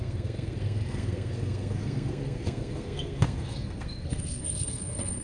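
Basketball bouncing on a concrete court with scattered thuds and footsteps, one sharper bang about three and a half seconds in, over a steady low rumble.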